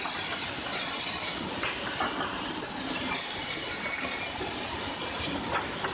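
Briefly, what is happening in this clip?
Woodworking machinery, including planers for short wooden blanks, running steadily: a dense, even hiss with frequent knocks and clatter of wood pieces.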